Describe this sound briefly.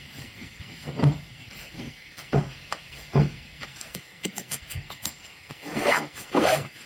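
Clothes being shaken out and laid down flat on a carpet.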